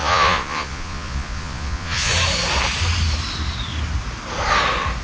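A man breathing out hard three times, about two seconds apart, while straining through a set of bodyweight reps.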